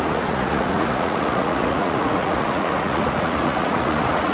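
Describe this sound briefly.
Mountain stream water rushing steadily in a constant, unbroken noise.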